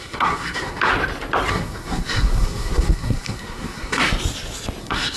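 Chalk tapping and scraping on a chalkboard in short strokes as words are written, with a few low thumps about two and a half seconds in.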